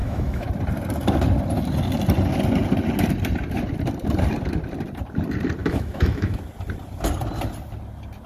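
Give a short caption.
Mack LE garbage truck with a McNeilus rear loader running while its cart tipper and packer work at the rear, with metal clanks of a cart being dumped into the hopper.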